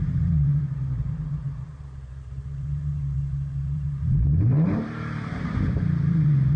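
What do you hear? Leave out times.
Nissan 370Z's V6 running through a track-spec dual catback exhaust.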